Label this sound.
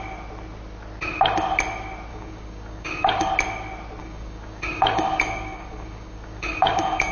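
water drip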